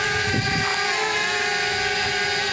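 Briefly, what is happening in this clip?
Parrot Bebop 2 quadcopter's propellers and motors buzzing steadily as it hovers.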